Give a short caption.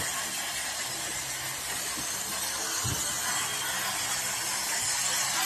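Toy trains on plastic track: the steady high whirring of their small electric motors and wheels.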